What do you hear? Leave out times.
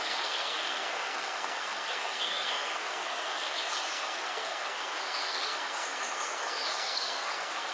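River water flowing in a steady rush.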